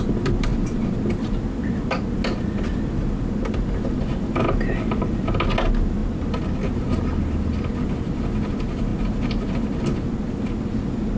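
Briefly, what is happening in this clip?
A screwdriver working small screws out of a computer's metal chassis.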